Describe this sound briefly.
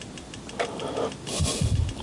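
Watercolour brush dabbing and scratching on paper, a run of light quick ticks.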